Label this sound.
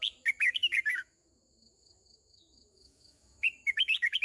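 bulbul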